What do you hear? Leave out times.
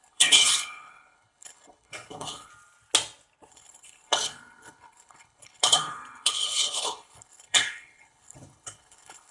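Metal spatula scraping and knocking against a metal wok as eggplant pieces are stirred into curry paste.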